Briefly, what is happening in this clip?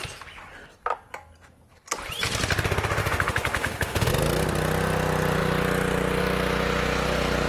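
Small 187 cc Honda engine of a gas pressure washer pull-started.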